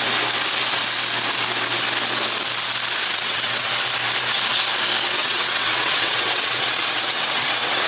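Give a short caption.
Prewar Lionel tinplate toy train running on three-rail track: its AC motor hums steadily while the wheels and gears rattle and grind continuously.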